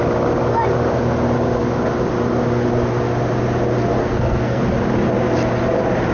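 Distant Cirrus SR20's six-cylinder piston engine and propeller droning steadily as the airplane climbs away after takeoff.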